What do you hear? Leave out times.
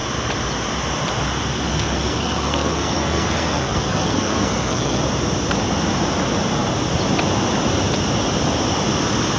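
Steady rushing of wind on a phone microphone.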